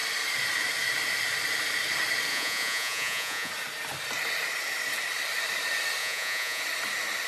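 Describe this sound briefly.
A handheld hot-air blower running steadily, a loud hiss with a high whining tone, heating carbon-fibre vinyl wrap to soften it onto a car's door trim.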